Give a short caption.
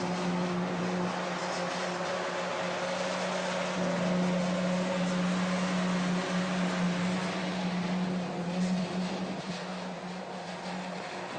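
Commercial washer extractor running.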